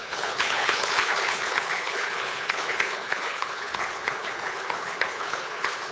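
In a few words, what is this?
audience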